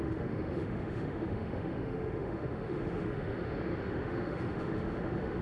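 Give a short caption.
AG600 amphibious aircraft's four WJ-6 turboprop engines running as it taxis on the water: a steady propeller drone.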